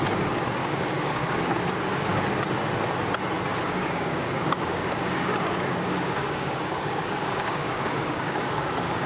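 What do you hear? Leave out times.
Off-road 4x4 driving: the engine runs steadily under continuous road and tyre noise.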